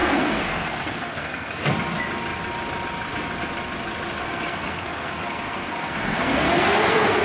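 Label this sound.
car engine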